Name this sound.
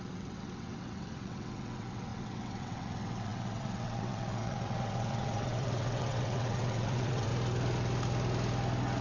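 motorhome engine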